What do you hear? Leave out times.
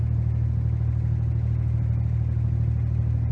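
A boat's engine running steadily under way: a loud, even low drone that does not change in pitch or level.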